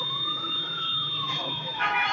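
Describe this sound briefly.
An emergency vehicle's siren wailing.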